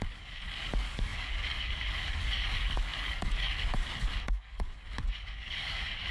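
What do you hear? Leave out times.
Wind buffeting and rushing over the microphone of a rider-mounted camera on a galloping horse, with a steady low rumble and irregular sharp knocks from the hooves and tack.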